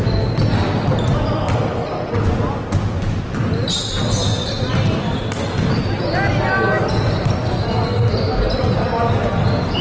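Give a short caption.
Basketball game in a large gym: a ball bouncing on the wooden court amid the chatter and calls of players and spectators, echoing in the hall.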